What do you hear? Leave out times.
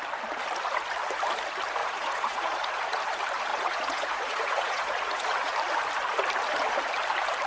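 Steady rushing of running water, like a stream, an even hiss-like wash with no change throughout.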